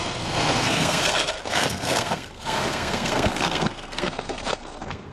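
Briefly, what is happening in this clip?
Ice scraper scraping a layer of glaze ice off a car's windshield and hood, the ice cracking into sheets that slide off.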